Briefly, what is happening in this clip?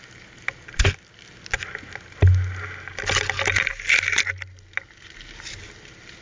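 Underwater sound heard through a GoPro's waterproof housing on a deep fishing rig: a steady muffled hiss with scattered clicks.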